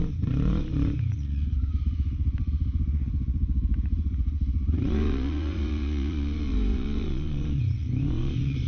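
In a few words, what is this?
ATV engine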